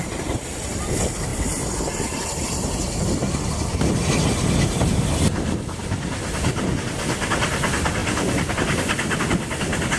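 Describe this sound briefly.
Heritage steam train running, heard from a carriage window as a steady rumble of rail and running noise.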